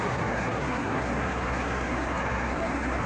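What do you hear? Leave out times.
Garlic bulb breaking machine running steadily, loud and continuous, with a steady low hum under a dense clattering noise as bulbs are broken into cloves.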